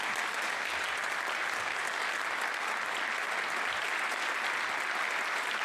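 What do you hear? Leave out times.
A large crowd of legislators standing and applauding steadily, a sustained ovation with no let-up.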